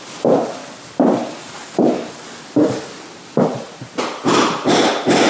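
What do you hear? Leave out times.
Footsteps on bare wooden floorboards.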